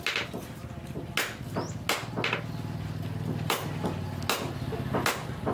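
Hand hammer striking a red-hot steel bar on an anvil while forging a knife blade: sharp metallic blows, about nine of them at roughly one every three-quarters of a second, a few followed by a quick lighter tap.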